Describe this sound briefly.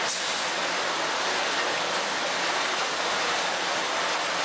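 Wood chips pouring from an overhead loading chute into a chip trailer: a steady rushing hiss.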